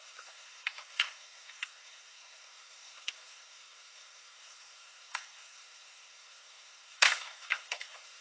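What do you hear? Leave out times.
Sharp knocks or cracks at irregular intervals, about twenty in all, several coming in quick clusters, over a faint steady hiss.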